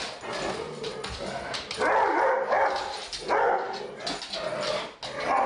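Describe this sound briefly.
Dog barking and whimpering repeatedly in loud bursts, the dog agitated by a person wearing a wig.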